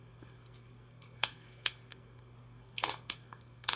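Thin plastic water bottle crackling in sharp clicks as a toddler chews on it: two single crackles, then a quicker cluster of several near the end.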